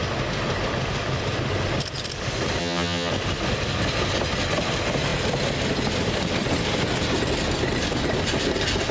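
Northern Rail Pacer diesel multiple unit approaching and passing close by, its underfloor diesel engine running with a steady low note under the rolling noise of the train. The noise dips briefly about two seconds in.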